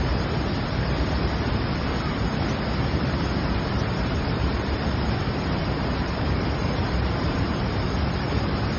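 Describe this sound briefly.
Cedar Falls, a waterfall, pouring into its pool: a steady, unbroken rush of falling water.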